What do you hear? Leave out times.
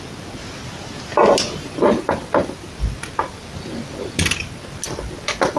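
Plastic clicks and knocks from a bicycle phone clip mount being handled and its clamp worked.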